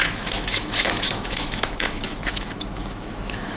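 Tarot cards being shuffled and drawn by hand: a quick run of crisp card clicks and snaps that thins out after about two and a half seconds.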